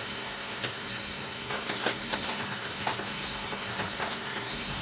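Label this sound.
rain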